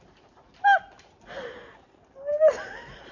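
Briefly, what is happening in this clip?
A few short, pitched animal calls that bend up and down, from the dog or cat in a kitchen.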